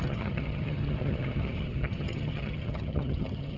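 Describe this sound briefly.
Mountain bike riding fast down a dirt singletrack: wind buffeting the camera microphone over the rolling of the tyres on dirt, with a few sharp knocks and rattles as the bike hits bumps.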